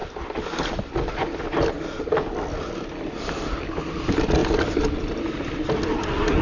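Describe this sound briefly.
Electric mountain bike ridden down a rough woodland trail: tyres rolling over dirt, with frequent sharp knocks and rattles from the bike over bumps.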